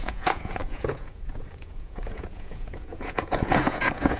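Paper bills rustling and crinkling as a stack of cash is handled and tucked into a paper budget envelope in a ring binder, with a sharper click about three-quarters of the way through.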